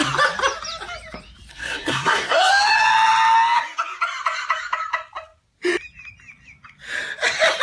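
Men laughing in quick bursts, with one long, high-pitched held laugh partway through. The sound drops out briefly past the middle, then the laughing starts up again.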